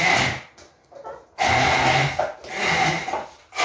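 Immersion blender puréeing olives with oil into a paste, run in short pulses: about four bursts of steady motor whine, each under a second, with brief stops between.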